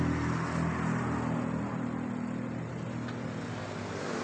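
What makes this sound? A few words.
engine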